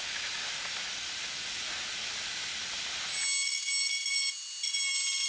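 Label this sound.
die grinder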